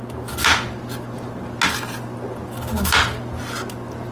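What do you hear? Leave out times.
Chef's knife chopping peeled raw potatoes on a wooden cutting board.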